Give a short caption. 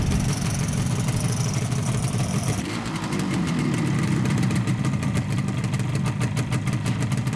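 Yamaha RD250LC two-stroke twin motorcycle engine, stationary.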